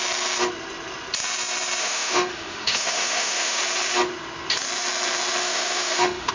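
Arc welder tack-welding steel angle iron: four welds of about a second each, each a steady crackling hiss that starts and stops cleanly, with short pauses between.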